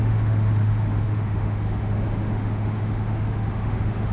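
Honda CBR650F's inline-four engine running at a steady cruise with an unchanging hum, under a constant rush of wind and road noise.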